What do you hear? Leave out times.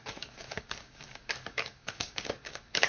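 Tarot deck being shuffled by hand.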